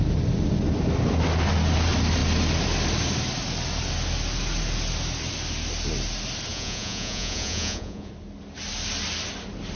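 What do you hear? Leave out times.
High-pressure rinse jets of a touchless automatic car wash spraying the van, heard from inside the cabin as a loud, steady hiss of water hitting the body and windshield.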